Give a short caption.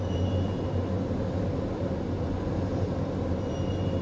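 TIG welding arc burning with a steady hiss and low hum.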